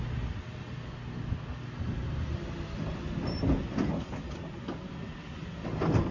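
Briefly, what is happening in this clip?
Hitachi Zaxis 470R hydraulic excavator's diesel engine running steadily under load as it digs and swings.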